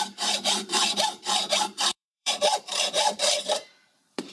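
Hand hacksaw cutting through a square metal bar held in a vise, in quick, regular back-and-forth strokes with a brief break a little after the middle.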